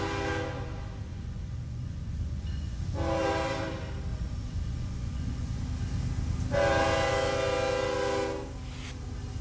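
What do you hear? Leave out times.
Diesel freight locomotive's air horn sounding the grade-crossing signal, long, long, short, long.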